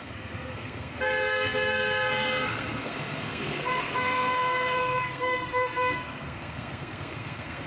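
Vehicle horns on the street: a honk lasting about a second and a half, starting about a second in, then a second horn at a different pitch sounding one long note and three short toots around four to six seconds in, over a steady traffic hiss.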